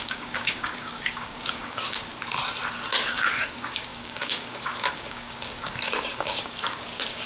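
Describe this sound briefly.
A Miniature Pinscher chewing and biting raw chicken: irregular wet crunches and clicks of teeth.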